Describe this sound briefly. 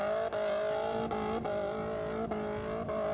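Off-road 4x4 engine revving hard and held at high revs under load while climbing a steep dirt slope.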